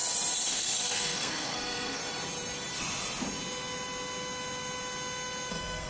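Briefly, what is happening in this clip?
Loud steady hydraulic hiss while the main landing gear of a Boeing 737-800 swings on jacks.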